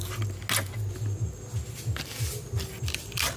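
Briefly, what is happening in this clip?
Raw tuna being cut by hand on a boti blade: soft slicing and handling noises.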